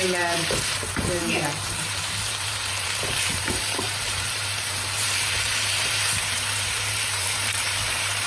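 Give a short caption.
Onions and red peppers sizzling steadily in a hot wok on high heat. They are stirred with a silicone spatula, which knocks and scrapes against the pan now and then.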